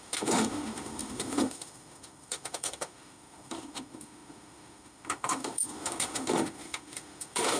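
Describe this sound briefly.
Plastic DVD case and disc being handled and loaded into a DVD player: a string of sharp plastic clicks and clatters.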